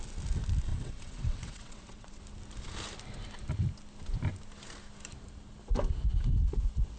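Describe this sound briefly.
Melted butter sizzling in a frying pan as slices of soaked bread are laid in and arranged by hand.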